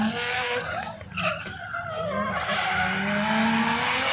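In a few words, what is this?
drift car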